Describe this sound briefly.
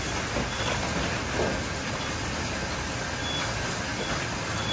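Car wash tunnel machinery running: blue Neoglide foam wraparound brushes spinning and slapping against the car amid spraying water, a steady dense wash of noise.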